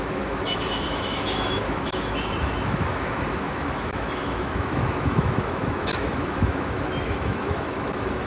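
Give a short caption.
Steady city street traffic noise.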